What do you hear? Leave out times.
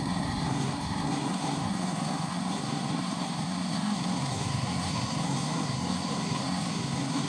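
Stanley Fatmax 6-litre 8-bar silent air compressor running steadily while it inflates a skid steer tire through an inflator gauge. Its hum holds an even pitch.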